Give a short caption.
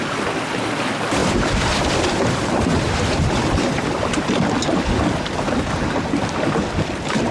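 Wind buffeting the microphone over choppy water splashing around a small boat.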